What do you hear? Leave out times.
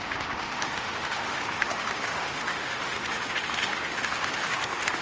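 Steady outdoor background hiss.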